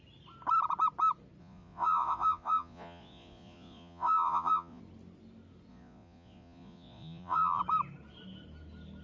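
Zebra dove (local Indonesian perkutut) singing: four short phrases of quick ringing coos, four or five notes each, with fainter high chirps of other birds between them.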